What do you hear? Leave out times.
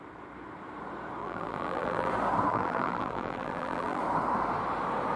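Road traffic: cars passing one after another, their tyre and engine noise swelling and fading in a string of passes.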